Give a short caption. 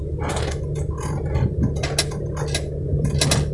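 A 4x4's engine running steadily at low revs as the vehicle crawls over a rough, bumpy track, with repeated sharp clinks and rattles from loose fittings and the body jolting over the ruts.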